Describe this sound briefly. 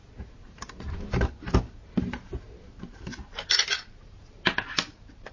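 Toy model SUV and small plastic glitter pots being handled: irregular clicks and taps as the pots are lifted out and set down and the car's doors are opened.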